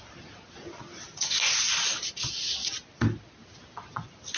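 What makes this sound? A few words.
paper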